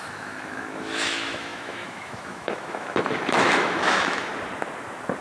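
Fireworks going off across the city: a cluster of sharp bangs about two and a half seconds in, each followed by a spell of crackle, then a few scattered smaller pops toward the end.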